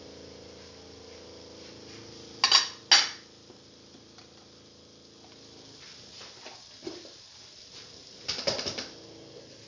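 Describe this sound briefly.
Oil sizzling softly in a stainless steel pot under freshly added split pigeon peas, with a metal utensil clinking against the pot.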